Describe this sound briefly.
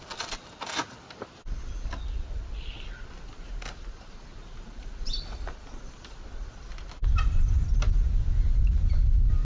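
Birds calling over low wind rumble on the microphone.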